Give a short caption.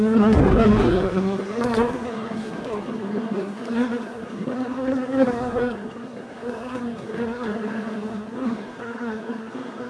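Honey bees buzzing around an opened hive as its frames are inspected.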